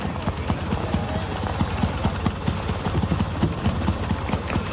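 Busy-room ambience from a film soundtrack: a dense, irregular run of short clicks and knocks, such as footsteps and small objects on a hard floor, over a steady low hum.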